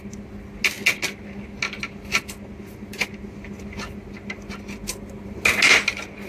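Light clicks and clatter of a circuit board and small hand tools being handled and set down on a wooden workbench, scattered through, with two louder knocks near the end.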